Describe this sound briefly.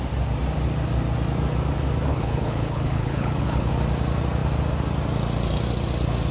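Distant motorbike engine running steadily as it rides past, a low even hum.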